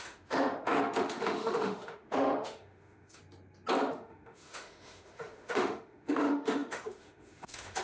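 Stiff plastic lid of a five-gallon paint bucket being pried up by hand around its rim: a string of short, irregular cracks and scrapes of plastic.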